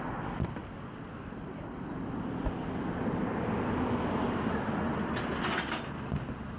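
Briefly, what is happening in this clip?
Fireworks going off.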